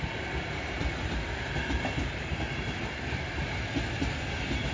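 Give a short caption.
Passenger train coaches rolling past at a station, a continuous rumble of wheels on rails.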